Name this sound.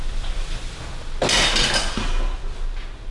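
knocks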